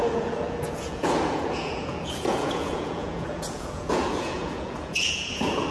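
Tennis ball struck by rackets and bouncing on the hard court during a rally, about seven sharp hits roughly a second apart, echoing in a large indoor hall, with a few brief high squeaks between hits.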